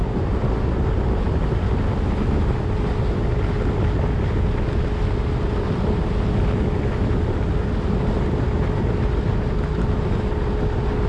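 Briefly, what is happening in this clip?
A 2022 Yamaha Zuma 125 scooter's single-cylinder four-stroke engine runs steadily at cruising speed with a constant whine, over a low rumble of wind on the microphone.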